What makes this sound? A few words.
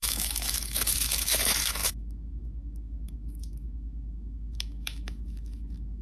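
packaging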